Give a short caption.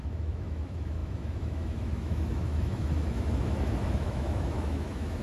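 Class 37 diesel locomotive passing slowly at the head of a Rail Head Treatment Train, its English Electric engine droning low under a loud, steady hiss of the train's high-pressure water jets blasting the railheads.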